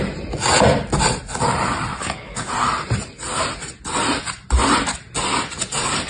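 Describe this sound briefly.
Plastic toy shovel digging and cutting into kinetic sand in a plastic tray.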